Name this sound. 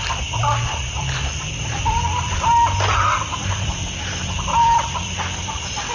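chicken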